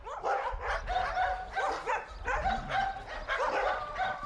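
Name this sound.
dogs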